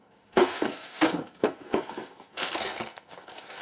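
Packaging crinkling and rustling as it is handled, a string of sharp crackles starting about half a second in.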